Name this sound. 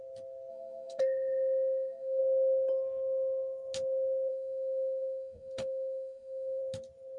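singing bowl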